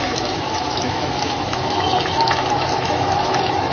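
Semolina-coated catla fish frying in shallow hot oil: a steady sizzling hiss with small scattered crackles.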